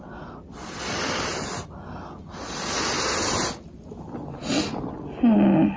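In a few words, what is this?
blowing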